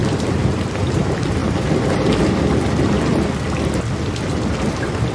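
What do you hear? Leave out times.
Steady rain with a dense patter of drops, and low rumbles of distant thunder swelling up a few times.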